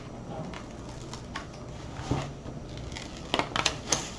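Paper release sheet being peeled back from a sticky diamond-painting canvas: faint rustling and small crackles, with a cluster of sharper crackles near the end.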